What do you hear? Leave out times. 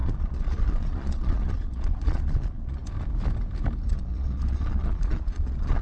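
Heavy RS New Vision electric scooter riding over a rough forest track: a steady low rumble with frequent knocks and rattles as it goes over bumps.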